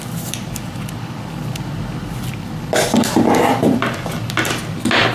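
Earphone cable and plastic earbuds handled and set down on a wooden desk: a few faint ticks, then a cluster of clicks and rattles about three seconds in, and one more brief clatter near the end.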